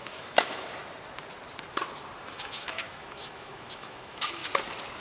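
Sparse sharp taps of a tennis ball and racket on an outdoor hard court. The loudest tap comes about half a second in and another about two seconds in, with a cluster of lighter clicks near the end around the far player's serve.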